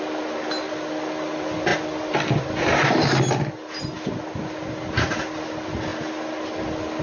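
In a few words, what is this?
handling clatter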